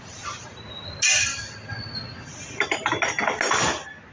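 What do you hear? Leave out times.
Metal hand tools and loose engine parts clinking and clattering as they are picked up and set down, in about a dozen short, irregular bursts.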